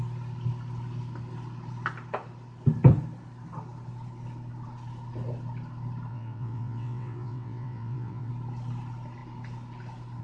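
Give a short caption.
Microwave oven running with a steady low hum while heating soup.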